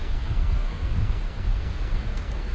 Cuenca, Cuenca, España - #SoundwalkingCuenca 2015-11-27 Crossing a wooden bridge over the Júcar river, Cuenca, Spain
Soundwalking - crossing a wooden bridge over the river Júcar, Cuenca, Spain.
Ludh binaural microphones -> Sony PCM-D100
27 November 2015